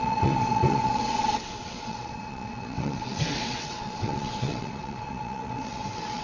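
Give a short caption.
Shinkansen 700-series Hikari Rail Star train moving along the platform: a low rumble of the train with irregular knocks.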